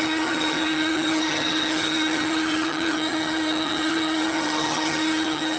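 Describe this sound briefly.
Vacuboy handheld vacuum cleaner running steadily as its floor nozzle sucks wood shavings off a coarse-fibre doormat. It makes a constant motor whine that holds one pitch, over an airy rush of suction.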